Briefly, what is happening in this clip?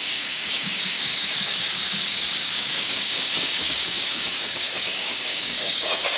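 Compressed-air blow gun hissing steadily as sanding dust is blown off a sanded car hood.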